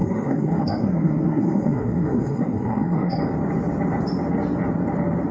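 Shigaraki Kohgen Railway SKR401 diesel railcar heard from inside the cabin, running slowly with a steady rumble from the engine and running gear as it brakes to a stop at a station. Short high brake squeaks come about half a second in and twice more past the halfway point.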